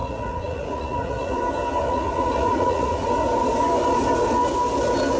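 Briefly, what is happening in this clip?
The last cars of a freight train clatter past.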